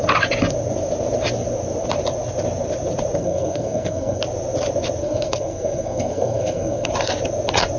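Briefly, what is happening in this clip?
Metal spatula scraping and scooping makeup out of the plastic pans of a makeup palette.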